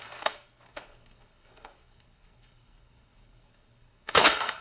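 Nerf Mega Centurion Sonic Ice, a spring-powered blaster, firing a Mega dart: one loud, sudden shot about four seconds in. Before it come a few quieter clicks and rattles from the blaster being handled.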